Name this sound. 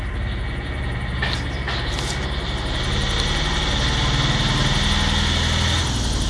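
engine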